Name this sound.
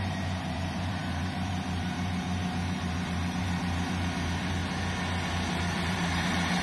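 diesel train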